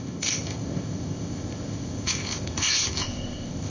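Steel and friction clutch plates and the direct clutch drum of an automatic transmission clinking against each other as the plate pack is lifted out of the drum by hand: one clink about half a second in, then a few more near the end, the last ringing briefly.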